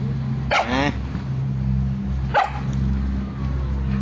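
A dog barks twice: a yelping, stepped bark about a second in and a short, sharp bark about two and a half seconds in. A steady low hum runs underneath.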